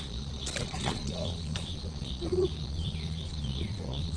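Outdoor ambience with crickets chirring steadily and a run of short, falling bird chirps in the second half. A few faint clicks sound in the first couple of seconds over a low steady rumble.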